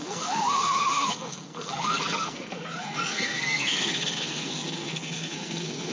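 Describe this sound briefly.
Electric motor and gear drivetrain of an Axial RR10 Bomber RC rock racer with a Hobbywing setup, whining as it drives.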